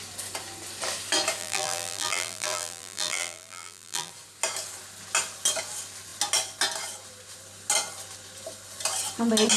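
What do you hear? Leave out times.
Spatula stirring and scraping stir-fried vegetables in a stainless steel pot, with many quick clicks of the spatula against the pot and a light frying sizzle.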